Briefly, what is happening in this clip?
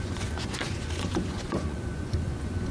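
Scattered clicks and knocks as the drawknob stops of a Casavant pipe organ console are pulled, over a steady low hum.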